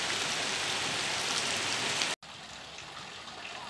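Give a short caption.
Heavy rain pouring onto ground, puddles and runoff, a dense steady hiss with fine spattering drops.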